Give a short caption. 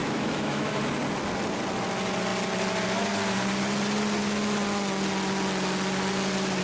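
Walkera quadcopter's electric motors and propellers buzzing right by the onboard camera, a steady drone whose pitch wavers up and down as the motors adjust speed.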